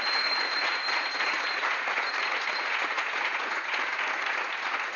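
Audience applauding, a dense, steady clapping, with a thin high tone held over it for about a second and a half near the start and again briefly a little later.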